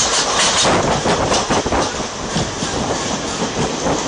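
An Indian Railways passenger train passing close alongside on the next track: a loud rush of wheels and coaches, with rapid clattering over the rail joints that is sharpest in the first couple of seconds.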